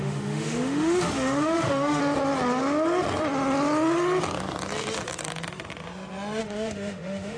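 Drift car's engine revving up and down as it throws the car through a drift, the pitch rising and falling several times, with tyre squeal. It is loudest between about one and a half and four and a half seconds in, then drops to a quieter engine sound.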